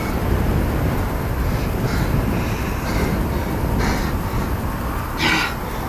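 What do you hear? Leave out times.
Wind rumbling on the microphone, with faint voices now and then.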